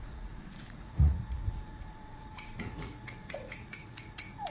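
Hands handling and unwrapping a small plastic-wrapped jewellery parcel: a dull thump about a second in, then a quick run of light clicks and rattles.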